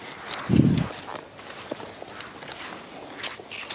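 Footsteps and rustling through leafy forest undergrowth, with one heavy low thump about a second in and light scattered clicks of leaves and twigs after it.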